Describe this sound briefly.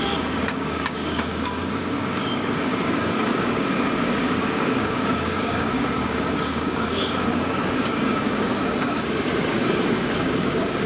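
Bread bajji deep-frying in a kadai of hot oil, the oil sizzling steadily over constant street traffic noise.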